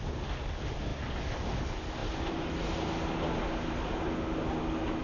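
Small aluminium boat under way on choppy sea: wind buffets the microphone over the rush and slap of water along the hull and the running Yamaha 40 outboard. A steady hum comes in about two seconds in.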